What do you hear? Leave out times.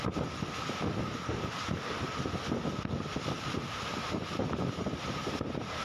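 Passenger train running at speed, heard from an open window: wind buffeting the phone's microphone over the continuous rumble of the train, with a thin steady whine throughout.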